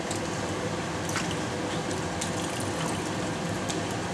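Wet pieces of food lifted out of a tub of dark liquid and dropped into a stainless steel pot: quiet dripping and handling with a few faint clicks over steady background noise.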